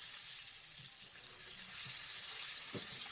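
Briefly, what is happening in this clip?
Onion and spice masala in hot oil sizzling and bubbling hard in a non-stick kadhai after a splash of water, stirred with a spatula. The hiss swells.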